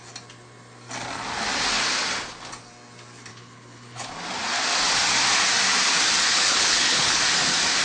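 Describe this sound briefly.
Lionel O-gauge Chicago & North Western FM diesel locomotive running on three-rail track pulling a string of boxcars: a steady whirring rumble of motor and rolling wheels.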